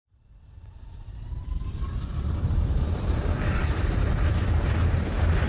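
Jet engines of a wide-body twin-engine airliner spooling up for takeoff: the noise grows steadily louder over the first three seconds, a deep rumble with a rising hiss above it and a faint whine climbing in pitch about a second in.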